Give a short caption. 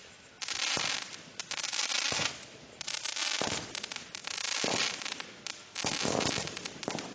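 A 'Bonzai Garden' ground fountain firework spraying sparks.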